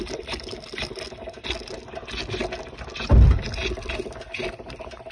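Overheated lead-acid car battery boiling, a steady crackle of many tiny pops and bubbling, with one low thump nearly three and a half seconds in. The owner takes the boiling for the battery being overcharged by the alternator.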